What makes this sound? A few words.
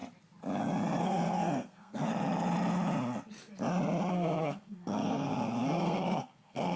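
dog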